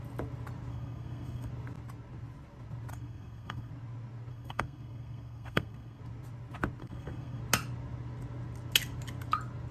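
Chef's knife cutting fish cake into thin strips on a plastic cutting board: separate sharp chops about a second apart over a steady low hum. Near the end, two sharper knocks, one with a short ring, as an egg is cracked against a ceramic bowl.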